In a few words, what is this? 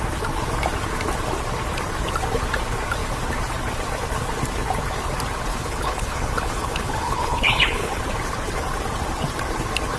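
water ambience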